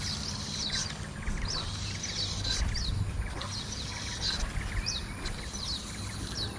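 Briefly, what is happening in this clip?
Open-air ambience: a quick, steady run of short repeated chirping calls over a low rumble, starting after a brief dropout.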